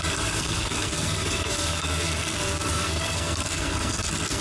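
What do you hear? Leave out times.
Sliced green peppers sizzling in seasonings in a non-stick frying pan as they are stirred with wooden chopsticks, a steady frying hiss with occasional light clicks of the chopsticks against the pan. A steady low hum runs underneath.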